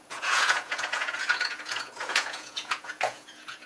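Plastic milk bottle tops clicking and clattering against each other as they are scooped up by hand from a cardboard tray, in a run of small irregular clicks.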